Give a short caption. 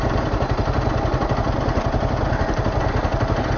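Motorcycle engine running at low revs with a steady, even pulsing beat.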